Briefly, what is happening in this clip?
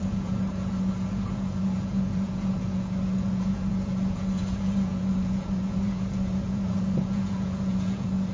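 A steady low hum with a few faint, light ticks.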